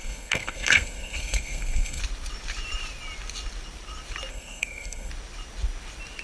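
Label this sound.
beeper collar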